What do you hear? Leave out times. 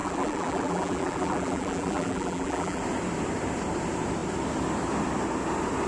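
Maize thresher running steadily while shelling corn, a loud unbroken machine noise with a steady high whine on top.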